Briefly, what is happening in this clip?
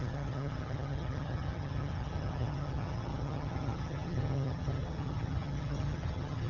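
A car's steady low rumble of engine and road noise.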